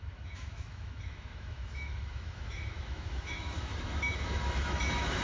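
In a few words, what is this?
freight train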